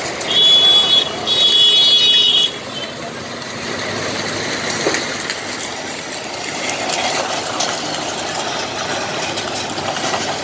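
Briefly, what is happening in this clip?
Street traffic noise with heavy trucks running and indistinct voices.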